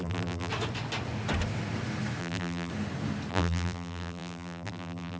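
Sharp metallic clicks and knocks as a car's hood latch is worked, then a louder knock about three and a half seconds in as the hood is raised, over a steady low hum.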